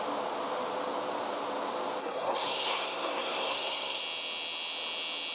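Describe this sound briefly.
AC TIG welding arc from a PrimeWeld 225X on 1/8-inch aluminum, a steady high buzz.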